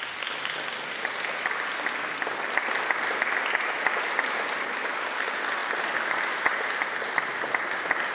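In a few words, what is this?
applause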